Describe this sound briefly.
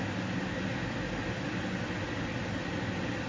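Amtrak passenger train running, heard from inside its Superdome lounge car: a steady rumble of the moving train with a low hum of a few steady tones.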